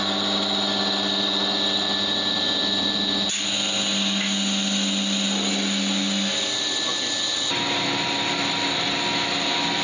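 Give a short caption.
Extrusion blow molding machine running: a steady mechanical hum and hiss with several constant tones.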